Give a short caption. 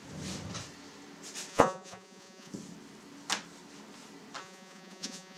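Scattered knocks and clatters of a wooden rolling pin and a small bowl being handled on a board and table while dough is rolled out and pressed by hand.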